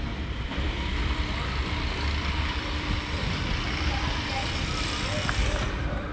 monheim, neustadt, ernst reuter platz
nachmittags am platz zwischen den wohnblöcken, schritte und baulärm
soundmap nrw:
social ambiences, topographic field recordings